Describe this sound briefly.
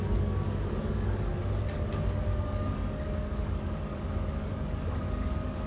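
Cabin noise of a 2008 New Flyer C40LFR compressed-natural-gas transit bus under way: a steady engine and drivetrain rumble.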